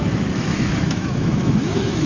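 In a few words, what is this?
motorcycle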